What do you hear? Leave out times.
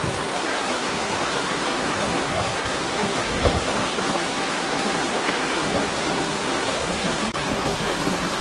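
Steady rushing of running water, like a stream or small waterfall, holding an even level throughout.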